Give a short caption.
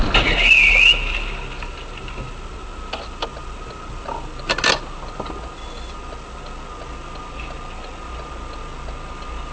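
Car running along the road, heard as a dashcam records it: a steady low hum.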